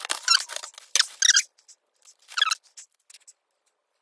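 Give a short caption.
Cardboard box and plastic bag being handled.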